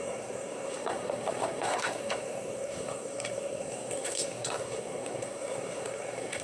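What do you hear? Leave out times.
Handling and opening a clear plastic model-railway case and its packaging.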